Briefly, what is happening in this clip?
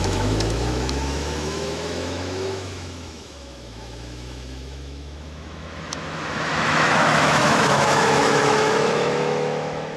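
Lotus Elise S2 sports car driving.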